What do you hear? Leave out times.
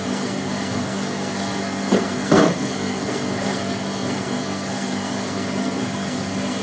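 Dishes and utensils knocking and clinking as they are washed at a kitchen sink.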